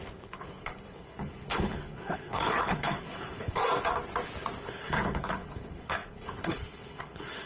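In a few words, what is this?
handling noise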